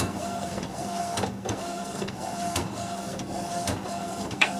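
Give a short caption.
Epson SureColor inkjet photo printer printing.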